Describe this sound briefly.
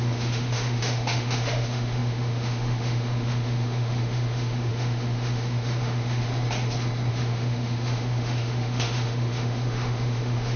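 A steady low mechanical hum, like a fan or electrical hum.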